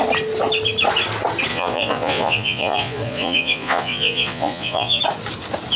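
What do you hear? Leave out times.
Domestic chickens clucking.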